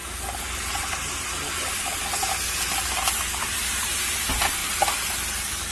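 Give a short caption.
Onions and flour sizzling steadily in hot frying oil in a pan as a roux for gravy starts to form, with a spoon stirring.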